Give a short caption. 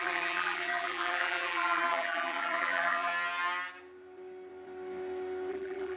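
Thickness planer running with a steady whine while its cutterhead planes a long, thick solid-wood plank.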